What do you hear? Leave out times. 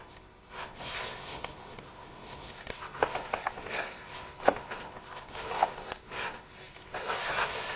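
Chimney inspection camera and its cable rubbing and scraping against the inside of a heavily sooted wood-stove flue pipe as it is fed down, in irregular rasping bursts with occasional sharp clicks.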